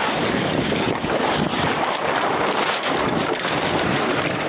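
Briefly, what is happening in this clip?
Wind buffeting the microphone over water washing against the hull of a small sailing dinghy under way in choppy sea: a steady, dense rush.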